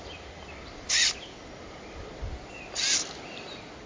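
Small servo whirring in three short bursts as it swings the drone's lens protection cover down and up.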